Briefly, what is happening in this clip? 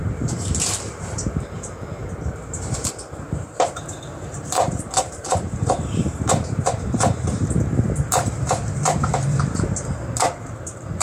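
Kitchen knife chopping fresh green stalks on a plastic cutting board: sharp, irregular knocks of the blade striking the board, often in quick runs.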